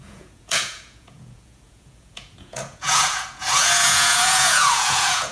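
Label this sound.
electric motor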